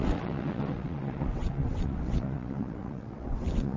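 A deep, loud thunder-like rumble that slowly dies away, with a few short crackles over it.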